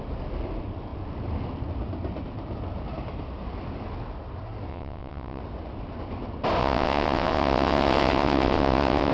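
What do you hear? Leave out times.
CN double-stack intermodal freight train passing at speed.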